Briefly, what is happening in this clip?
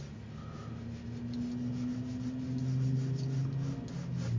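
Pencil sweeping lightly across drawing paper in long, loose gesture strokes: a soft, repeated scratchy rubbing.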